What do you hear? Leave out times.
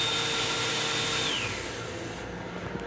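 Steady running hum of an M7 electric railcar heard inside its small restroom.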